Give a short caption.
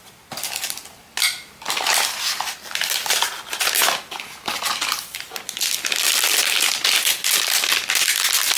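Blind-box toy packaging handled and unwrapped by hand, crinkling and crackling.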